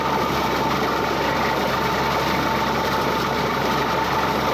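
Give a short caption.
Borewell drilling rig running steadily at the wellhead: continuous heavy engine and machinery noise with a steady whine on top, unchanging throughout.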